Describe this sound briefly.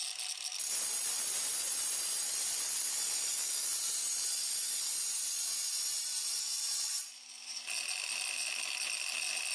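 Variable-speed angle grinder with a diamond wheel grinding a chamfer along the edge of a wet granite countertop, a steady high whine with gritty stone-grinding noise.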